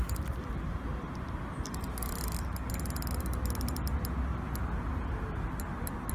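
Fishing reel's clutch ticking in irregular runs of sharp clicks as a hooked carp takes line, over a low steady rumble.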